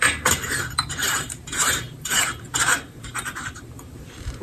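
A light bulb's metal screw base being twisted into a table lamp's socket: a quick run of short, faint scratching and clinking scrapes as the threads turn, mostly in the first three seconds.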